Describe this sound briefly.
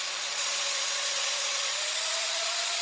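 Power sander with a sanding disc grinding a steel knife blade.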